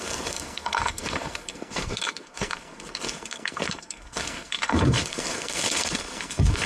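Kayak forced through dense dry cattails: stalks crackling, snapping and scraping along the hull, with two dull thumps in the second half.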